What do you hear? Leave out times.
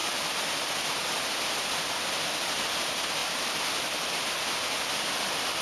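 Waterfall: white water cascading steeply down tiered rock ledges, a steady rushing hiss with no pauses.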